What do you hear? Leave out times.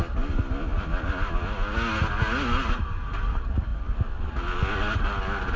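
Yamaha two-stroke dirt bike engine ridden hard on a trail, its revs rising and falling over and over as the throttle is worked. Short knocks and rattles from the bike over rough ground, over a heavy low rumble.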